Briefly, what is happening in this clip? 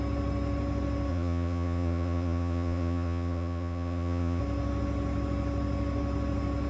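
Whirlpool Indiana 1400 front-loading washing machine on a high-speed spin, a steady loud motor whine over a constant rushing hum.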